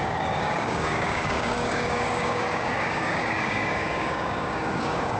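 Model aircraft's motor droning as it flies high overhead, its pitch slowly rising.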